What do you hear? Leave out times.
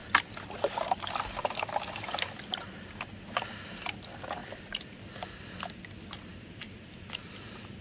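Water and gravel sloshing in a plastic gold pan as it is panned in a creek: swirling surges of water washing out over the rim, with occasional clicks of stones knocking in the pan.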